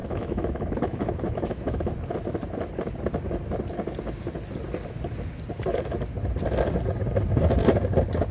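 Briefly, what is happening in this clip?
Surfskate wheels rolling over street pavement, a steady grinding rumble with rattles from the board. There are occasional sharp knocks.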